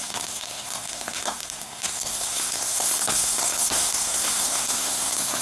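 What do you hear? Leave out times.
Aubergine wedges coated in miso and olive oil sizzling and frying in hot oil in a frying pan.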